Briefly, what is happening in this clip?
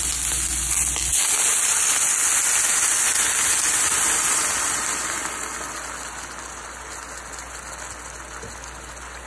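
Longganisa sausages sizzling in a hot pan.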